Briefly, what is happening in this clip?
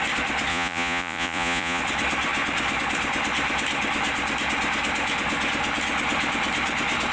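Single-cylinder stationary diesel engine running steadily, driving a stone flour mill by a long flat belt, with the mill grinding.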